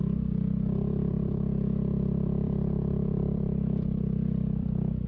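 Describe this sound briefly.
Vespa scooter engine running steadily under way, its pitch shifting slightly a few times.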